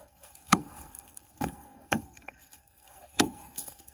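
Lamaca bushcraft axe chopping into a log: about five sharp blows at an uneven pace, the last one lighter than the rest.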